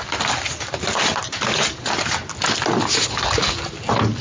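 Footsteps crunching on loose gravel and stones, an irregular run of crunches.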